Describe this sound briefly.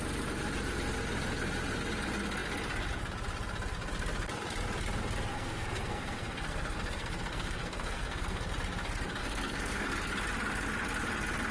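Small battery-powered electric motors of a homemade cardboard hydraulic backhoe model, running with a steady buzzing whir and a low hum.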